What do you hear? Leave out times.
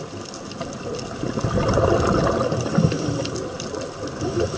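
Underwater sound picked up by a diver's camera.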